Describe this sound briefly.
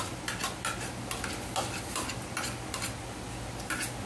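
Light, irregular clicks and clinks of dishes and utensils being handled, over a steady low hum.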